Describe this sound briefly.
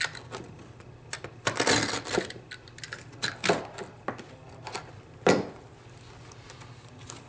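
Utility knife cutting through carpet, with rustling and scraping as the carpet is handled: scattered clicks and a few longer strokes.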